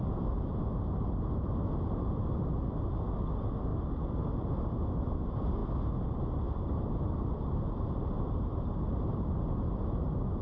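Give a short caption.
Steady road noise of a car driving at an even speed: tyres rolling on asphalt and wind rushing past, an unbroken low rumble with no changes.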